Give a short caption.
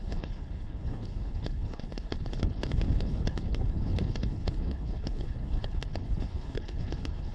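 Wind rushing over the microphone of a camera mounted on a moving road bicycle, with a low road rumble and frequent sharp, irregular clicks.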